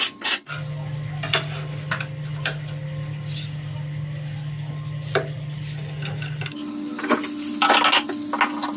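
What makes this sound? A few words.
sanding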